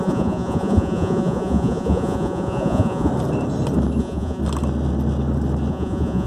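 Diesel engine and road noise of a 420-hp truck tractor hauling about 31 tonnes, heard from inside the cab while driving. A deep steady drone comes in about four seconds in and holds.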